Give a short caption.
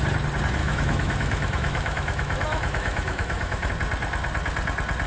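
DK Champion 165 DI mini tractor's water-cooled Field Marshal diesel engine running steadily, with a rapid, even firing beat.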